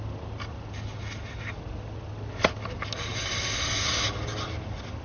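Rustling and handling noise over a low steady hum, with one sharp click about halfway, then a hiss that rises for about a second and cuts off suddenly.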